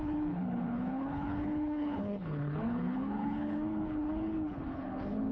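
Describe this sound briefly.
Nissan 350Z drift car's engine heard from inside the cabin, revs rising and falling over and over as it is driven hard.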